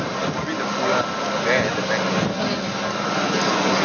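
Steady low machinery drone with faint voices in the background.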